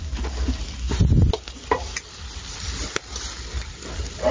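Marinated pig head sizzling on a wire grill over charcoal, with metal tongs clicking against the rack as the pieces are turned. A dull thump comes about a second in.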